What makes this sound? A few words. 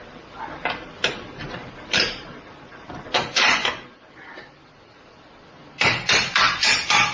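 ratchet wrench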